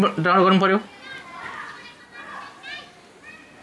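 A man speaks briefly in the first second. After that come faint, distant children's voices, with short pitch-bending calls.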